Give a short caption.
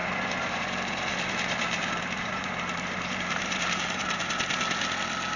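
Three-cylinder Yanmar diesel of a 1977 John Deere 950 tractor running with a bush hog rotary mower hitched behind.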